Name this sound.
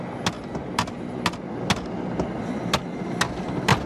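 hammer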